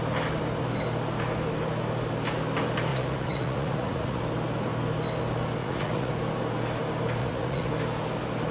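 Four short high beeps from an air purifier's control panel as its buttons are pressed, a couple of seconds apart, over the steady hum and whoosh of air purifier fans running.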